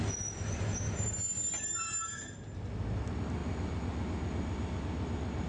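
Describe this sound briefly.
NIR 111 Class GM diesel locomotive running under load while shunting a rake of spoil wagons, with thin high wagon-wheel squeal on and off.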